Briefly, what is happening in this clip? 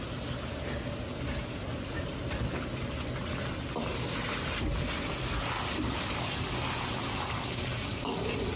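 Beaten egg sizzling in hot oil in a wok, with a metal ladle knocking and scraping against the wok as the egg is stirred. The sizzle is steady.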